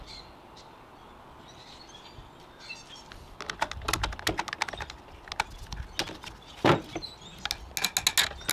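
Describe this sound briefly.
Old wooden high chair joints clicking, creaking and knocking as glued spindles are twisted and worked loose from the wooden seat.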